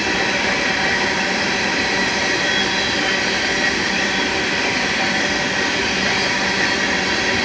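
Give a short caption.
Coal train cars rolling past at close range, a continuous rumble of steel wheels on the rails.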